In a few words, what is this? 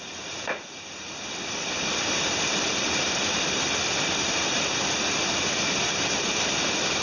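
axe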